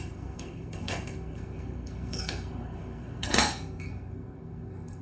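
A fork clinking and scraping on a dinner plate as a bite is taken, with several light clicks and one louder scrape about three seconds in.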